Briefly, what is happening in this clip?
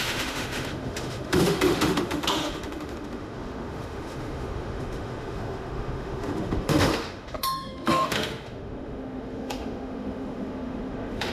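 Irregular knocks, clinks and clatter of utensils, lids and containers as hot dogs are put together at a hot dog stand, over a steady background noise.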